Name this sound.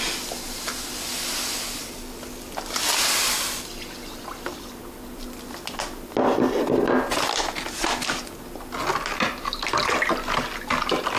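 pouring sugar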